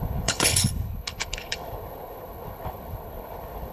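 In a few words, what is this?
air rifle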